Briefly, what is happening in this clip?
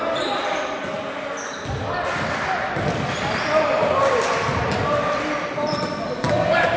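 A basketball being dribbled on a gymnasium's hardwood court during live play, with repeated bounces among players' and coaches' voices calling out across the hall.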